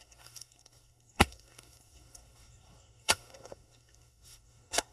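Steel spade chopping into garden soil three times, about two seconds apart, digging a planting hole.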